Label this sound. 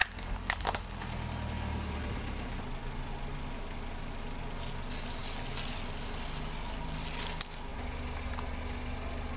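plastic toy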